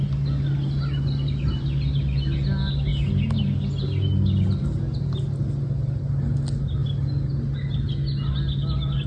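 Many small birds chirping in quick, scattered calls over a steady low hum.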